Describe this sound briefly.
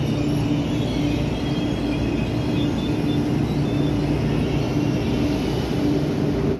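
KTX-Sancheon high-speed train rolling slowly along the platform as it pulls in, with a continuous rumble and a steady low hum.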